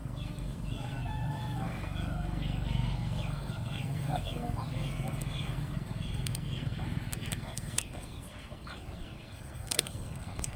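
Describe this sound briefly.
Chickens peeping and clucking, a run of quick high chirps over a low steady hum.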